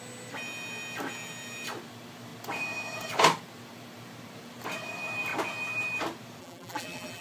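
Stepper motors of a TrinityLabs Aluminati 3D printer/CNC mill driving its lead screws. They whine in four separate moves of one to two seconds each as the gantry travels. A single sharp click comes about three and a half seconds in.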